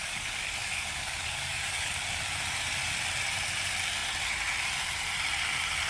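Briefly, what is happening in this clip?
Sliced corned beef sizzling in a hot frying pan over a small wood fire.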